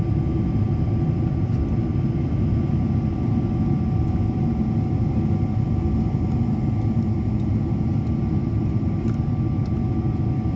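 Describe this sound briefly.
Airliner cabin noise in flight: a loud, steady, low roar of engines and rushing air, heard from inside the cabin, with two faint steady tones above it.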